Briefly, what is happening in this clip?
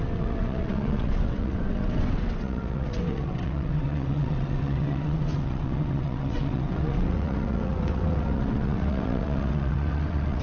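Inside an Orion V diesel transit bus under way: the engine and drivetrain give a steady low rumble. A whine slides up and down in pitch as the bus changes speed, with a few light clicks and rattles from the cabin.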